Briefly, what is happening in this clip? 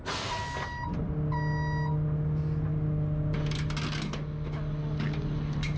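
Diesel refuse truck running with its engine speed rising and falling.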